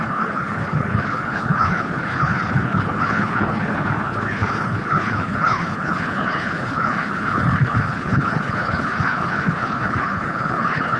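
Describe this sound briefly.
A large flock of crows cawing continuously, many overlapping calls at once.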